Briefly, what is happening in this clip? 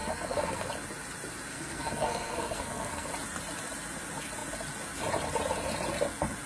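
Kitchen tap running, with water splashing into the sink and a mug held under the stream to fill it with lukewarm water.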